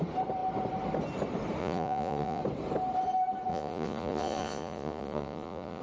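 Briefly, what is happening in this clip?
A Sangi Railway Hokusei Line 762 mm narrow-gauge electric train passes close by, its wheels clacking over the rail joints.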